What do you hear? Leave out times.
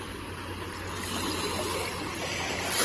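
Small waves washing in over a sandy beach at the water's edge.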